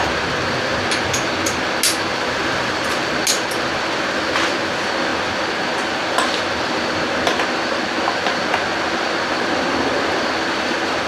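Metal hand tools clinking, with sockets and an extension being handled from a socket tray and fitted to a ratchet, in a handful of sharp clinks spread over several seconds. A steady background hum runs underneath.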